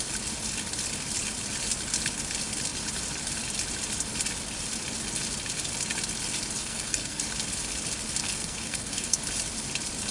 Our living room, Katesgrove, Reading, UK - silkworms in the living room
Another recording of the silkworms. They are growing very fast, and now they are bigger, their tiny feet sound louder. You can begin to hear in this recording why sericulturists refer to the restful, peaceful sound of raising silkworms, and also the comparisons of the sounds of the worms with the sound of rain. The main sound is produced by their claspers (feet) rasping against the thick mulberry leaves.